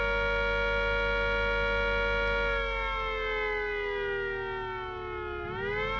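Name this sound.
siren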